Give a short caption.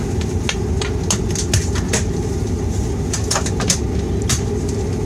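Dash 8-Q400's Pratt & Whitney PW150A turboprop engine running on the ground, heard from inside the cabin as a steady low drone.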